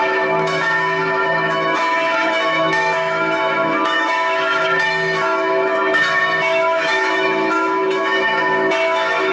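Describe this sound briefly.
Several church bells swinging and ringing together in a full peal, heard up close inside the belfry: clapper strikes follow one another densely, their ringing tones overlapping steadily.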